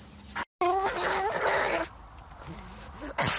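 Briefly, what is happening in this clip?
A pug's short wavering whimper.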